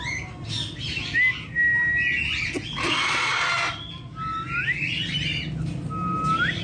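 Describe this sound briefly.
Aviary birds chirping and twittering without pause.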